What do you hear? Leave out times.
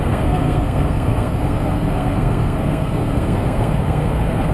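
Cabin noise of a 2005 GMC Sierra 2500HD with the Duramax turbo-diesel at about 75 mph: a steady wind rush coming in around the driver's A-pillar over a steady low drone of engine and road. The owner puts the wind noise down to sagging driver's door pins and a loose rear extended-cab window.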